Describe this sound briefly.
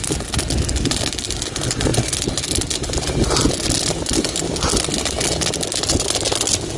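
Split-wood fire crackling and popping.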